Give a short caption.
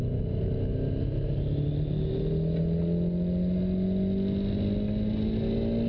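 Ford Sierra Cosworth's turbocharged 2.0-litre four-cylinder engine heard from inside the cabin, pulling hard on track.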